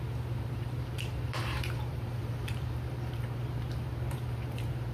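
Eating with a fork from a plate: a few short clicks of the fork on the plate and of chewing, the loudest about one and a half seconds in, over a steady low hum.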